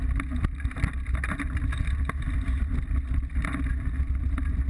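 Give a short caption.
Liteville 301 full-suspension mountain bike descending rough singletrack at speed: a steady low rumble of tyres on dirt and rock, with frequent clicks and knocks as the bike jolts over the ground.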